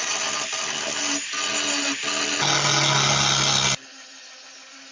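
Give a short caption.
Electric angle grinder with an abrasive disc grinding rust off a steel knife blade: a loud, continuous whine with a gritty edge that wavers in pitch as the disc is pressed on and eased off.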